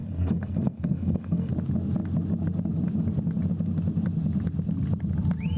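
Samba percussion band drumming loudly in a dense, driving rhythm led by deep surdo bass drums. A short rising-and-falling high tone cuts in near the end.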